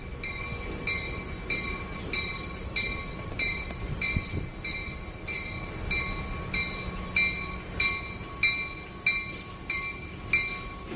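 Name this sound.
crossing bell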